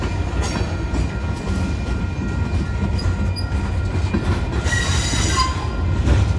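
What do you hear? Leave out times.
Freight train of tank cars and covered hoppers rolling past close by: a steady low rumble of steel wheels on rail, broken several times by brief high-pitched wheel squeals.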